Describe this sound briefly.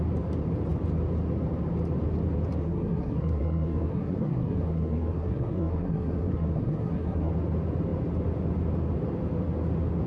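Cabin noise of an Airbus A320-232 in flight: the steady drone of its IAE V2500 turbofan engines over a constant rush of air, with a low hum and no change in pitch or level.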